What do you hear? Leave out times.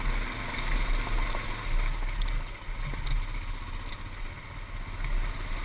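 Off-road motorcycle engine running as the bike rides a rough, rocky trail, with wind noise and a few short knocks.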